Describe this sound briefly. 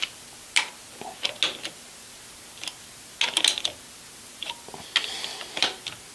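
Ratchet wrench clicking in short, irregular runs as the bolts locking the milling machine's head are tightened, with pauses between strokes.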